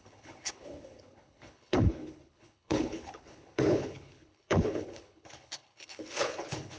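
Demolition work on wood and rubble: four sharp, wooden-sounding knocks about a second apart, each dying away quickly, with weaker knocks and rustling between them.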